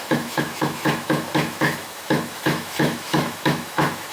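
A screwdriver jabbed again and again at a spray paint can held under water in a glass tank, to puncture it: a steady run of sharp knocks, about three or four a second, each with a brief ring.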